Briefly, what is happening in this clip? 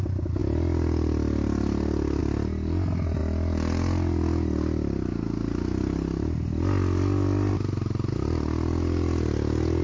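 Enduro dirt bike engine revving up and down over and over as the bike is worked through a muddy rut at low speed.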